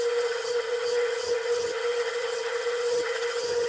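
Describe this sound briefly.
A 1937 South Bend metal lathe runs with a steady hum while a carbide-tipped cutter turns a 2-inch metal bar.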